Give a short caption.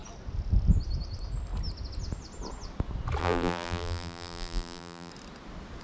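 Wind gusting on the microphone beside a river.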